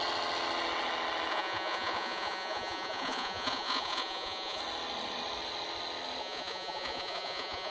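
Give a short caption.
Radio-controlled model vehicle's drive running with a steady whine.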